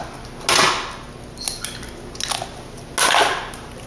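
Raw eggs being cracked one after another, their shells knocked sharply against a hard edge: three sharp cracks, about a second in, just after three seconds and near the end, with smaller clicks of shell between.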